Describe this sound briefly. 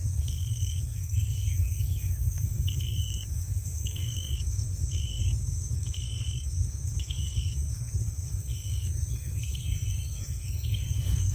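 Insects chirping in the grass.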